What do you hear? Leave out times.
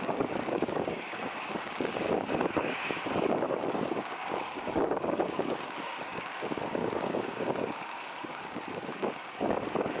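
Jet engines of an Airbus A320-family airliner running at low thrust while it rolls slowly onto the runway: a steady whine over a wavering roar. Wind gusts on the microphone make the sound flutter unevenly.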